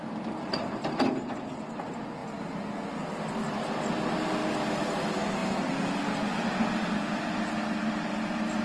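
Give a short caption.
Kubota SVL75 compact track loader's four-cylinder turbo diesel working under load, its engine pitch rising and falling as the operator throttles up to lift, dump and push into a pile.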